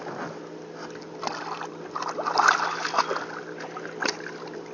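Water splashing as a hooked redfish thrashes at the surface beside the boat, loudest about halfway through. A single sharp knock comes near the end.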